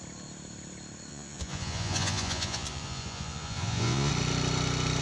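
Motor scooter engine cutting in sharply about one and a half seconds in and running with a quick pulse, then revving to a louder, steady note for about two seconds before easing off near the end. A few light clicks sound just after it comes in.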